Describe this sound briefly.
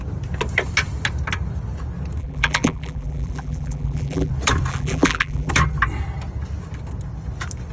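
Ratchet and socket being worked on a caliper bridge bolt that is very tight and won't break loose: scattered sharp clicks and clinks, some in short runs, over a steady low rumble.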